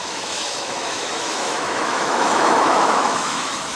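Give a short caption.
The Ffestiniog Railway's small narrow-gauge steam locomotives Palmerston, Welsh Pony and Prince working a train along the line, with steam hissing from their open cylinder drain cocks and wheels running on the rails.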